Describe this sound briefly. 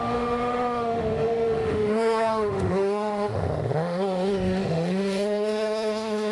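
TQ (three-quarter) midget race cars running laps on a dirt track, engines rising and falling in pitch as they accelerate and back off, with cars passing close by now and then.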